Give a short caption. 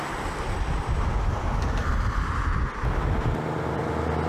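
Heavy diesel trucks pulling semi-trailer transporters driving past in several separate passes, with tyre and road noise and engine sound.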